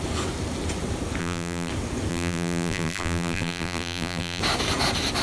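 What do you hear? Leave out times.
Steady low rumble of a car cabin with a constant hum.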